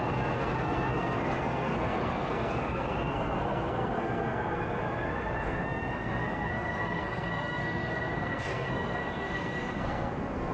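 NJ Transit Arrow III electric multiple-unit train pulling out of the platform and accelerating. Its whine rises in pitch for about five seconds, then holds steady over a constant rumble. There is a single sharp click about nine seconds in.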